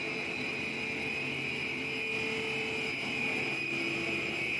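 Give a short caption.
A 2400 mm stretch film production line running: a loud, steady machinery drone with a constant high whine over a low hum.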